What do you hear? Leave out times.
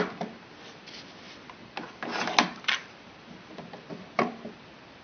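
Cassette deck being handled.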